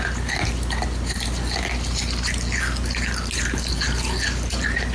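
A child chewing a hard lump of Okinawan brown sugar candy: faint, irregular small crunches and clicks as her teeth work at a piece too hard to chew easily.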